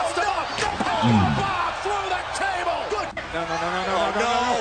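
Wrestling broadcast audio: commentators talking, with the slam of a wrestler crashing through an announce table.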